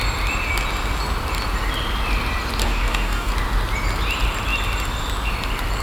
Stadtparkweg, Kiel, Deutschland - Light rain in the forest
Light rain falling on the leaves in the forest, singing birds, plane noise at the beginning, omnipresent traffic noise floor, cars crossing the expansion gaps of the two bridges about 1.5 km left and right to this position. Very low frequent rumble caused by a ship passing on the Kiel-Canal. Binaural recording with Tascam DR-100 MK III, Soundman OKM II Klassik microphone.
Kiel, Germany, 27 March